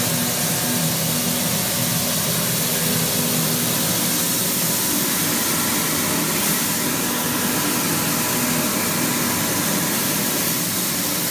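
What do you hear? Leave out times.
Double-stage strand pelletizing line running on hard plastic.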